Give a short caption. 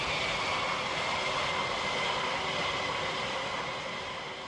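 Jet aircraft engine noise: a loud, steady roar with a high whine that slowly falls in pitch.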